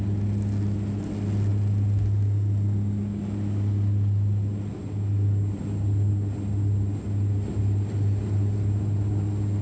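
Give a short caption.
Bombardier Dash 8 Q400 turboprop heard from inside the cabin on takeoff: a loud, steady propeller drone.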